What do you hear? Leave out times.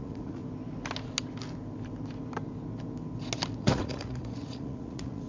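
A few light clicks and taps of hard plastic LEGO pieces being handled and set down on a table.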